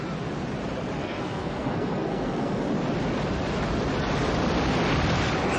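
Storm at sea in a film soundtrack: steady wind and rough waves, swelling louder about four seconds in.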